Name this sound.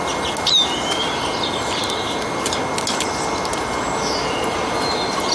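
songbird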